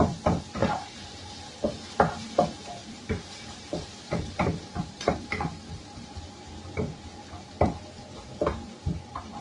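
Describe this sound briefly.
Wooden spatula knocking and scraping against a wok while garlic and onion are stirred as they sauté in oil, over a faint sizzle.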